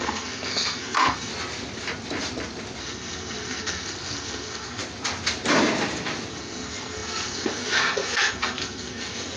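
Kitchen clatter over steady background noise: a few sharp knocks, the loudest about a second in, with others about five and a half and eight and a half seconds in.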